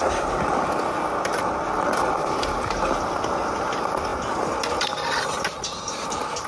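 Skateboard wheels rolling on a concrete skatepark surface: a steady rough rumble with scattered sharp clicks and knocks.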